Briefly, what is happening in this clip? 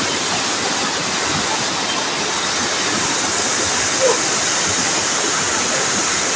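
A waterfall's falling water making a steady, even rush.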